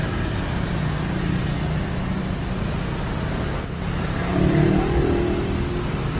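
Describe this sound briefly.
City street traffic.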